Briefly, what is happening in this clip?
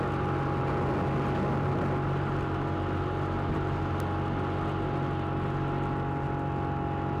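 An engine running steadily at constant speed, loud and close, with a steady rush of wind or water noise over its hum.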